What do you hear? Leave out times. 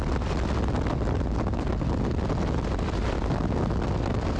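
Wind rushing over the microphone at a jump plane's open door.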